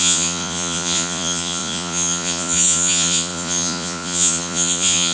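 Ultrasonic dental scaler working on a dog's teeth, giving short bursts of high hiss that start and stop several times, over a steady low hum from equipment.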